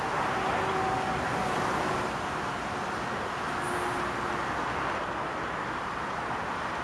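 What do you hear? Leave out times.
A steady roar of jet and traffic noise.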